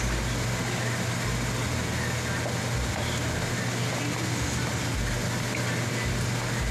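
Steady hiss of sardines in sauce cooking in a wok, over a constant low hum, with a few faint ticks as a wooden spatula stirs against the pan.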